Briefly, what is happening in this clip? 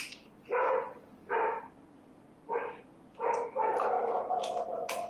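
A dog barking.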